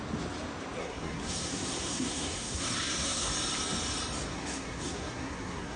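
Hiss of compressed air from an R46 subway train's air system. It starts about one and a half seconds in, is strongest for a second or so, then fades over a steady low hum and a few light clicks.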